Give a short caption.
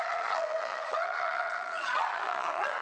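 Protection dog barking and yelping in repeated high-pitched calls as it goes at an intruder coming through a back door.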